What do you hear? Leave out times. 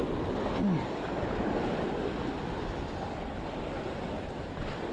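Waves surging and breaking over rocks, with wind on the microphone.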